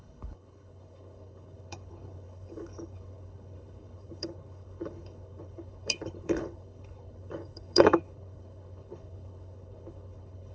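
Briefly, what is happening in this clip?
Chopsticks and tableware clicking and clinking against ceramic dishes during a meal.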